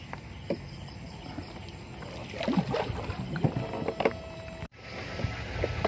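Water sloshing and scattered knocks and clicks as bamboo electrofishing poles are worked through canal water, over a faint steady high whine. The sound drops out sharply about four and a half seconds in, then goes on as a steadier hiss.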